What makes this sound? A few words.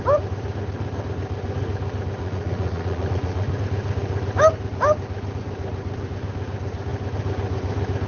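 motorcycle, dog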